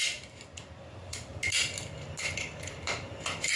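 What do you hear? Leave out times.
Irregular clicks, scrapes and rattles of a Springfield 10 mm pistol magazine, its spring and an extension base plate being worked together by hand: a stiff, fiddly fit that takes repeated tries.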